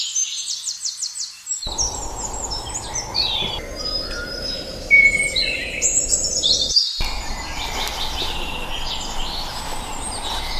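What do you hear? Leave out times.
Woodland birdsong: several birds chirping and trilling.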